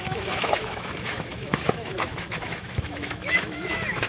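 Voices of several people calling out across an outdoor football pitch, not close to the microphone, with a few short sharp knocks among them.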